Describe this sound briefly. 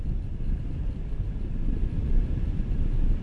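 Airflow buffeting the action camera's microphone during a tandem paraglider flight: a steady, low rumble of wind noise.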